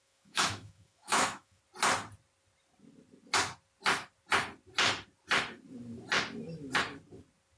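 A kitchen knife chopping down onto a cutting board, about a dozen sharp knocks at an uneven pace, dicing Irish potato. There is faint handling noise between the later cuts, and the chopping stops about six and a half seconds in.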